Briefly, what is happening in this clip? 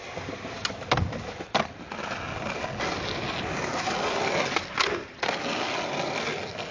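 Skateboard wheels rolling on asphalt and concrete, a steady grinding rumble. It is broken by about a dozen sharp wooden clacks as the board pops and lands.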